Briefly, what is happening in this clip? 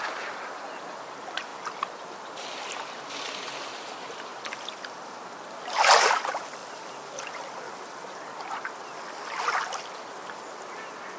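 Birds calling outside.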